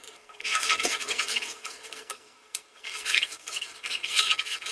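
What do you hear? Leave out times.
A steel ladle stirring and scraping a thin mixture of wheat milk and sugar syrup around an aluminium pan.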